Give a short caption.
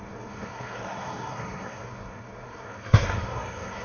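Aerial fireworks bursting overhead.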